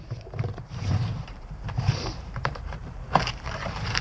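Clear plastic tackle box being handled: a sharp click right at the start, then scattered small plastic clicks and rattles as lures are lifted out of its compartments.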